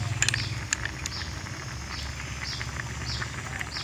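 A few light clicks of snail shells knocking in a plastic bowl as they are picked through by hand, loudest in the first second and a half. Under them a faint high chirp repeats about every two-thirds of a second.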